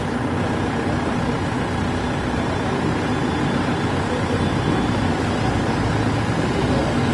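Caterpillar 424B backhoe loader's diesel engine running steadily, with a sharp click just after the start.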